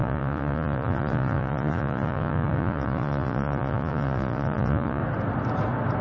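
Steady low noise inside the cabin of a high-speed bullet train running at speed.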